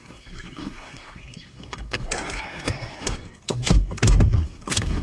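A hooked largemouth bass being fought and landed on a baitcasting rod and reel: reel and line noise with scattered clicks and splashy rasping, then heavy thumps and handling noise near the end as the fish is lifted aboard.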